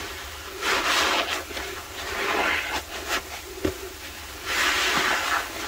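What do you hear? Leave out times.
Sponges soaked in thick pine-cleaner suds being squeezed and pressed by hand.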